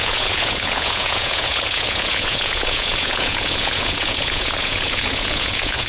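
Two whole fish deep-frying in a wok of hot oil: a steady, hissing sizzle full of small crackles and pops.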